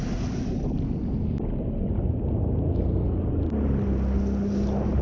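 Sea-Doo Spark personal watercraft engine running, with a steady low engine note that settles in about three and a half seconds in, over rough wind and water noise.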